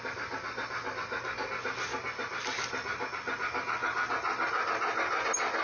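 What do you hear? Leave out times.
Steam exhaust chuffs from a Blunami BLU-4408 steam sound decoder in an Aristocraft C-16 G scale locomotive, played through its speaker.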